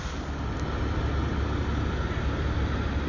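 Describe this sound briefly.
Steady low rumble of a car driving, heard from inside the cabin.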